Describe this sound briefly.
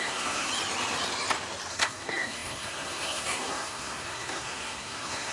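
Electric 1/10-scale off-road racing buggies running: high-pitched motor whine that rises and falls with throttle, with a few sharp clicks.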